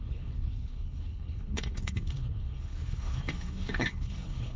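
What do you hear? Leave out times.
Metal tools and parts clinking and scraping in irregular short knocks during hand work on a hydraulic cylinder, over a steady low machine hum.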